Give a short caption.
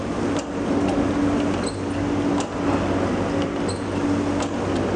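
Steady machine hum and rumble of a metal workshop, with scattered light metallic clinks and knocks from parts being handled.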